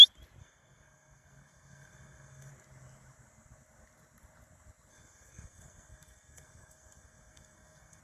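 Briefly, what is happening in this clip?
Wind rumbling on the microphone, with two short, loud, high-pitched chirps.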